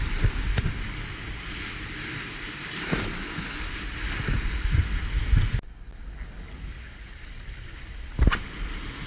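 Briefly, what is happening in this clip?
Whitewater rapids rushing and splashing around a kayak as it paddles through.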